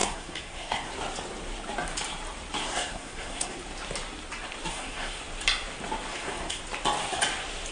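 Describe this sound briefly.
Irregular light clicks and taps of a puppy and a baby macaque moving and scuffling on a tiled floor around a small bottle.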